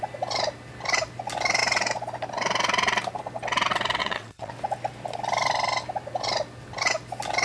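Ring-tailed lemur calls: a string of short cries, some of them rapid chattering, repeating over and over above a steady low hum.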